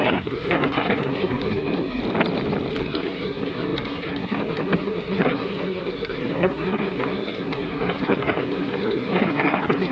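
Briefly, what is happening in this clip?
Bicycle riding on a path: tyres rolling over the surface with frequent small rattles and clicks from bumps, a steady hum underneath, and some wind on the microphone.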